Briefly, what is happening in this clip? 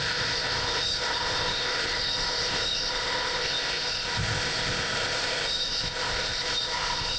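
CNC router spindle running at a steady speed while its bit mills hardwood.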